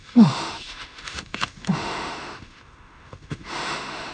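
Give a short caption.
A person's heavy breathing with sighs and falling grunts of effort while wrenching a hatchet stuck in a hard stump.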